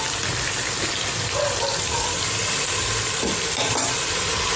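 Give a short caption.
Spice masala sizzling in hot oil in a steel pot, stirred with a metal ladle that scrapes and clinks against the pot.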